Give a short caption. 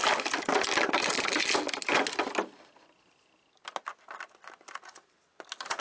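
Clear plastic blister trays of an action-figure package crinkling and crackling as parts are pulled out of them.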